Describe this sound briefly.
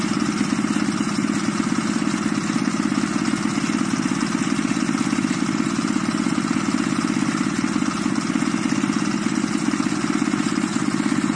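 Walking tractor's engine running steadily at an even speed, a continuous drone with no change in pitch or level.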